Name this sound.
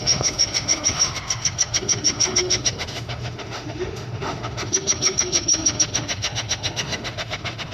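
dog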